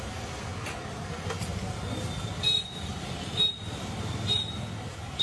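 Steady low rumble of road traffic, with four short high beeps about a second apart in the second half.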